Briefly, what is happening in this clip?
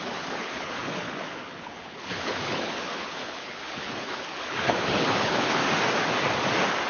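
Ocean surf.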